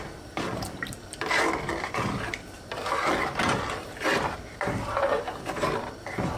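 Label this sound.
stirring spoon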